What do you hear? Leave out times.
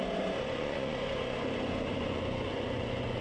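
Yamaha dirt bike's single-cylinder engine running as the bike is ridden along a dirt trail, its pitch rising and falling in steps with throttle and gear changes.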